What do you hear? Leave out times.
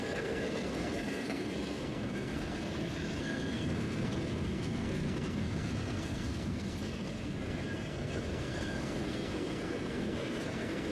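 Freight train cars rolling steadily past, wheels clattering on the rails, with a thin, high wheel squeal running through it.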